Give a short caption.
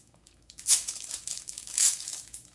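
Plastic packaging crinkling and tearing as it is opened by hand: irregular rustles and crackles.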